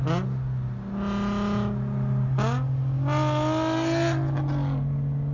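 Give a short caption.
Nissan 350Z Nismo V6 through a Tomei single-exit exhaust, heard from a following car's cabin: a steady low drone while cruising.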